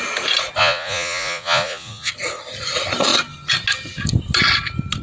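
A person eating cooked snails by hand, with breathy sucking and chewing mouth sounds and sharp, irregular clicks of snail shells knocking on a metal plate.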